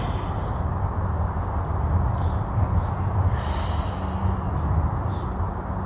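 Forest ambience: a steady low rumble with soft breathing and a short bird chirp near the end.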